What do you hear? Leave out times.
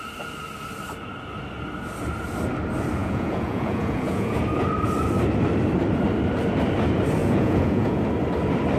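New York City subway train running close past on elevated track, its wheels clattering on the rails.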